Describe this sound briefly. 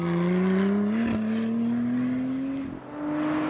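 Lotus Exige Sport 350's supercharged V6 engine at full throttle on several fast passes, its pitch climbing through the gears and falling away each time the car lifts off or shifts.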